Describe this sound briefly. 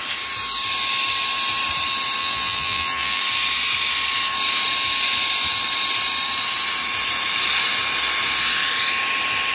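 Mini vacuum cleaner and blower with a brushless motor running continuously: a steady high whine over a loud rush of air. The air noise shifts as the long nozzle is moved around the keyboard.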